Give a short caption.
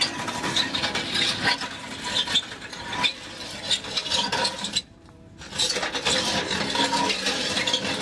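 A 450 mm rock-toothed auger grinding and cutting through a concrete slab.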